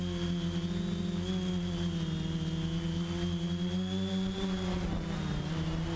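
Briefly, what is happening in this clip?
TBS Discovery quadcopter's electric motors and propellers humming steadily, heard from the onboard camera, with a high whine over the hum and the pitch wavering as the throttle changes.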